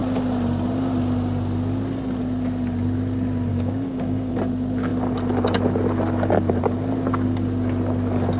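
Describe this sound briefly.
Bobcat E35 mini excavator's diesel engine running steadily at working revs, its pitch dipping briefly now and then, with scattered knocks and clanks from the bucket working dirt and stone.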